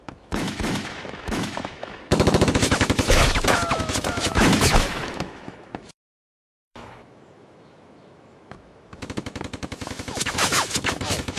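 Staged gunfight: a few single shots, then dense, rapid gunfire from shotguns and pistols. The firing breaks off about six seconds in and starts again a few seconds later.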